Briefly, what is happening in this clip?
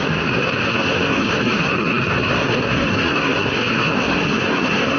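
Boucher petrol blow torch burning steadily, its pressurised flame making a constant, even noise.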